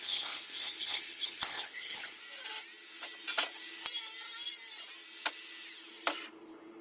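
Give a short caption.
Angle grinder cutting and grinding square steel tubing in several separate runs.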